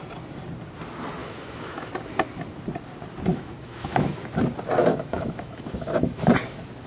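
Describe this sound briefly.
Cardboard slipcover being worked over a DVD box set: scattered rustling, scraping and light knocks of packaging being handled.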